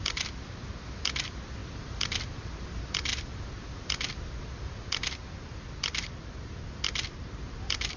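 Nikon D700 DSLR shutter firing about once a second, ten releases in a row, each a quick double click of mirror and shutter: a handheld series of frames for a focus stack.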